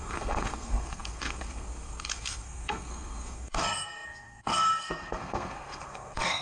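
Three pistol shots, the second about a second after the first and the third after a longer pause. Each is followed by the ringing of a steel plate target being hit.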